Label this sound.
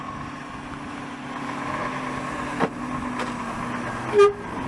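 truck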